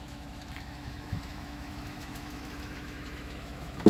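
Steady low hum like an idling engine, then a single sharp click near the end as the pickup's driver door latch is pulled open.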